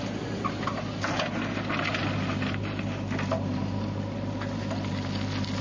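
JCB 3DX backhoe loader's diesel engine running steadily under load, with irregular bursts of scraping and crunching as its bucket works through stony soil.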